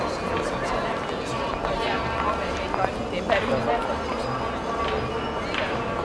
Budapest, Vorosmarty Square, Christmas Fair 2010
Váci St, Hungary, 26 November 2010, 16:48